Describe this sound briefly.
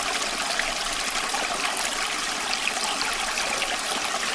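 Home aquarium water bubbling and trickling steadily, with faint ticks, from the air bubbles rising through the tank and the filter's water flow.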